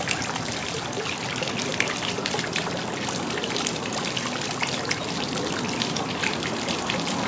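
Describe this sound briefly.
Garden fountain splashing steadily: water spills from the Bird Girl statue's two bowls and spouts from two fish-shaped spitters into a shallow stone pool, with a constant patter of falling drops.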